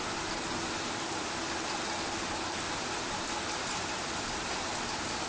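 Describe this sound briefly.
Steady, heavy rain falling on a wet flat concrete rooftop, an even hiss of countless drops splashing into the standing water.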